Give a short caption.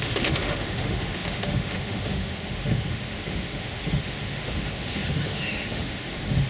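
Heavy rain drumming on the roof and windshield of a 2011 Infiniti EX35, heard from inside the cabin over a low rumble of its tyres on the wet road.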